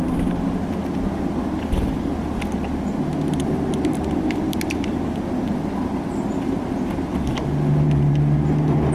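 A low, steady rumble of distant road traffic that swells near the end. Mid-way, a cluster of sharp clicks comes from small birds picking at and cracking sunflower seeds right at the microphone. A couple of faint, short, high bird chirps come near the end.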